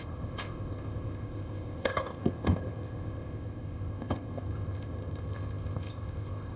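Soup bubbling at a boil in a stovetop pot, with a sharp clink of its glass lid about one and a half seconds in, a few lighter knocks just after, and another clink near the end.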